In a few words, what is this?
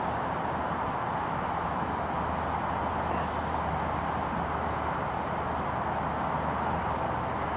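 ambient noise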